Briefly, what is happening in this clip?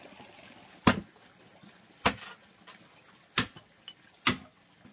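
Domestic ducks quacking over water trickling from a bamboo pipe.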